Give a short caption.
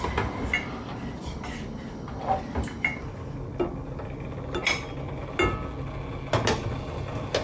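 Scattered light clicks, taps and clatter of kitchen things being handled.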